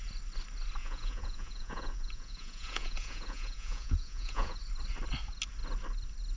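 Sharp clicks and snaps of pliers and a fibre-optic drop cable being handled, the strongest near the end, over a steady low rumble. A rapid high ticking call repeats about five times a second through the first part.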